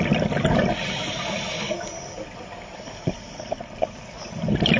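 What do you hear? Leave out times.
Scuba regulator breathing underwater: about five breathing cycles, each a loud rushing gurgle of exhaled bubbles and a shorter hiss of air drawn through the regulator.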